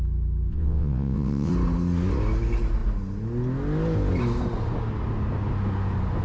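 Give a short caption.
Maserati MC20 Cielo's twin-turbo Nettuno V6 under way, heard from the cabin.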